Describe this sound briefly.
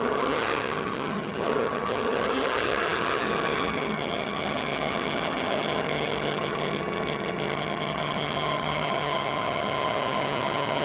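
BMW E39 M5's S62 V8 running on a chassis dynamometer.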